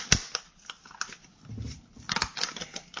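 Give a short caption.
Stiff plastic clamshell blister pack being cut with scissors and pried apart by hand: a steady run of irregular crackling, snipping and crinkling plastic.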